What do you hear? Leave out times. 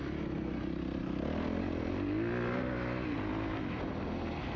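Honda 250 four-stroke motocross bike's single-cylinder engine heard from on board while riding, its revs rising and falling again and again as the throttle opens and closes through the track's straights and turns.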